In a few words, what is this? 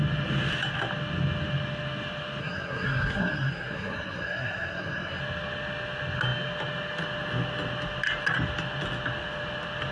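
handling noise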